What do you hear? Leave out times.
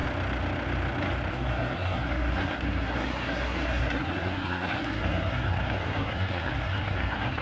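Diesel engines of YuMZ EO-2621 tractor backhoes running steadily under digging work, with a few short sharp knocks.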